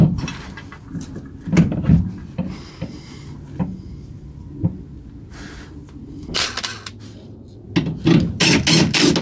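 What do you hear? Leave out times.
Hand ratchet wrench clicking in quick runs as the nut on a new rear sway-bar drop link is tightened.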